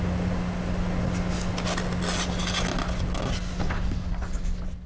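Paper pages of a paperback book rustling softly as a page is turned by hand: a few light scrapes and crinkles starting about a second in.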